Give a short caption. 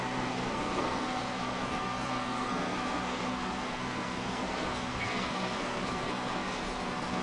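JR East 719 series electric train running at a steady speed, heard from inside: a constant rumble of wheels on rail with several steady whining tones, the 719 series' so-called 'jet sound' while it runs.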